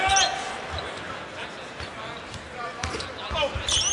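A basketball dribbled on a hardwood court, heard as several short low thumps over the murmur of an arena crowd.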